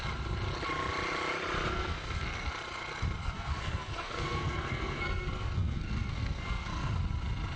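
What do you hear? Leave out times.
Rusi KR 125 dirt bike's 125 cc engine running under way, its pitch rising and falling with the throttle, with heavy rumbling from wind on the microphone.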